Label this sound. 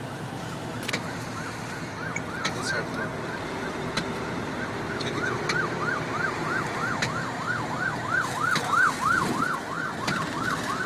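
siren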